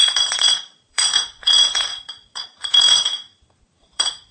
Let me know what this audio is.
Four beer bottles clinking together to emulate the sound of milk bottles clinking in a rack. Recorded for a production of Our Town.
Recorded using Audio Technica AT2020. Room noise removed with Audacity.